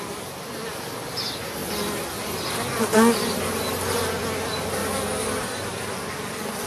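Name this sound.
bees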